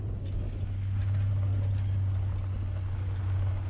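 Pickup truck driving along a dirt road: a steady low engine hum under continuous road and tyre noise.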